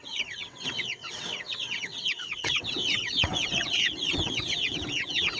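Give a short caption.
A flock of month-old chicks peeping and cheeping continuously in many short high calls.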